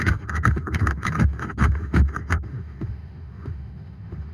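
Running footfalls and rattling gear jolting a body-worn camera, about four thumps a second with wind rushing over the microphone. The running stops about two and a half seconds in, leaving a quieter steady rustle.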